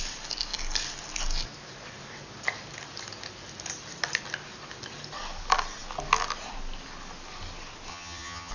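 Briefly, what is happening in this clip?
Black silicone spatula stirring and scraping a thick egg-yolk and sugar paste in a white saucepan as lemon juice is poured in: wet squelching and squishing with short scrapes against the pan.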